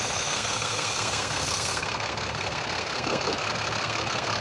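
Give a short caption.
International DT466 inline-six diesel engine idling steadily.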